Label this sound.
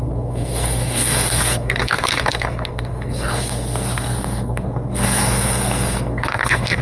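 spray can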